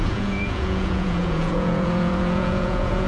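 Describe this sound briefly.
TVR Vixen race car's engine under full racing load, heard from inside the cockpit.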